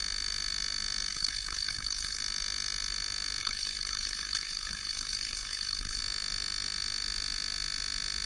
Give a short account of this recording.
Berlin Bürknerstr., house entrance, defective electric device buzzing, (Sony PCM D50, Primo EM172)